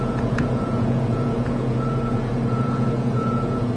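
Low background noise: a steady hum with a faint high tone that pulses on and off about twice a second, and a single faint tick about half a second in.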